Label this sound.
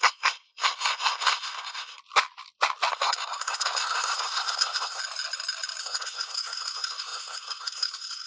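plastic beads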